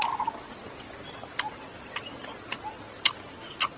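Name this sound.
bird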